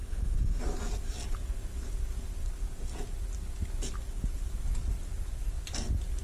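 Wooden spoon stirring a thick cream sauce in a cast-iron skillet, with scattered scrapes and knocks of the spoon against the pan, the sharpest two near the end. Under it runs a steady low rumble with a faint steady hum.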